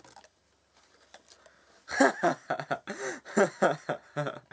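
A man laughing, a string of short voiced bursts starting about two seconds in.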